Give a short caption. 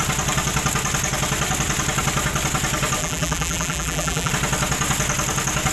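Engine idling steadily with an even, rapid beat.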